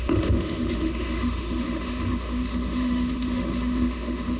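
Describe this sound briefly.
Record player being started: a few light clicks from handling the tonearm.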